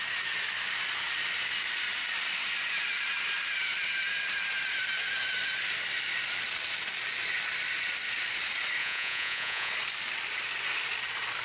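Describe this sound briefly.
Battery-powered TrackMaster toy train running on plastic track: a steady whir and rattle from its small geared motor and wheels, with the motor's pitch wavering slightly.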